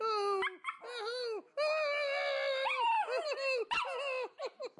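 Chiweeny (chihuahua–dachshund cross) puppy howling: long held howls, then a run of short rising-and-falling yips near the end, with a single knock about four seconds in.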